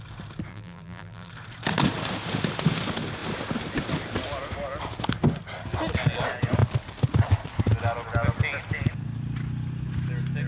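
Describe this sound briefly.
Hoofbeats of event horses galloping on turf.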